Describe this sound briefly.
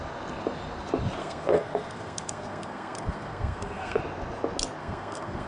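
Irregular small metallic clicks and taps.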